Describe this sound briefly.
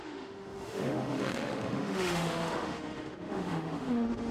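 Classic racing cars passing at speed one after another, each engine note dropping in pitch as it goes by. Several pass-bys in quick succession, with the next car's engine rising in as the last one fades.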